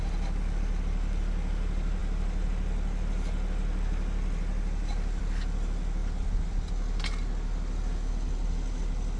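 A steady low machine hum drones throughout, with a few light clicks and knocks near the middle.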